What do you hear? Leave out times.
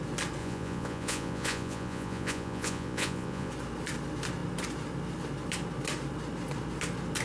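Tarot cards being shuffled overhand by hand: a steady run of light card clicks and flicks.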